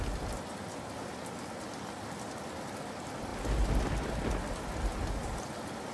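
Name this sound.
thunderstorm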